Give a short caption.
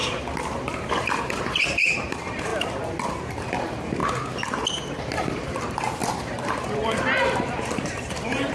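Indistinct voices of players and onlookers around outdoor pickleball courts, mixed with scattered sharp pops of paddles striking the plastic pickleball at irregular intervals.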